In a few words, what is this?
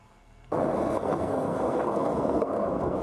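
skateboard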